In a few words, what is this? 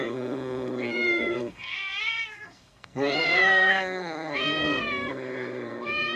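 cat and dogs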